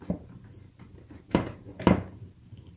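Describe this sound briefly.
A hand screwdriver tightening a screw into the facemask clip of a football helmet, with scattered clicks and knocks of the tool and the helmet being handled.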